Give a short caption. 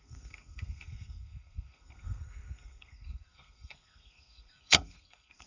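A trigger pull gauge drawing on the PSA JAKL's mil-spec trigger, with low rumble and light handling noise.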